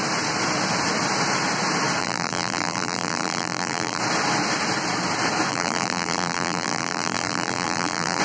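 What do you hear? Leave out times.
Heavy storm downpour.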